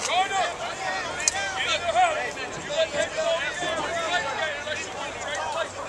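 Several people talking and calling out at once on a football sideline, overlapping voices with no clear words, and a single sharp click about a second in.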